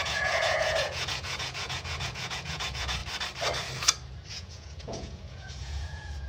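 Sandpaper on a hand block rubbed in quick back-and-forth strokes along a steel knife blade clamped in a vise, several strokes a second. The sanding stops with a sharp click about four seconds in, followed by fainter handling sounds.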